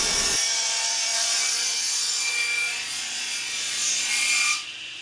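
Table saw with a crosscut blade ripping a maple board along its end grain: a faint, steady hiss of the blade in the wood. The deeper part of the sound drops away about half a second in, and it fades out near the end.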